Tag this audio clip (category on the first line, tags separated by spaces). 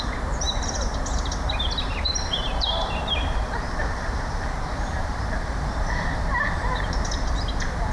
Soundscapes > Nature
phenological-recording nature meadow natural-soundscape raspberry-pi field-recording alice-holt-forest soundscape